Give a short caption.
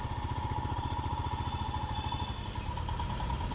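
Motorcycle engine running steadily on the move, a continuous deep drone with a steady higher hum.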